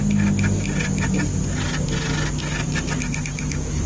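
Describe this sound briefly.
Small hand file scraping in many quick strokes across the edge of a die-cast aluminium model-engine crankcase, taking off a nick in the casting. Under it runs a steady low hum.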